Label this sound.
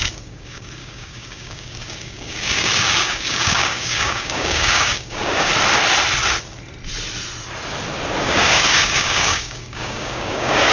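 cornstarch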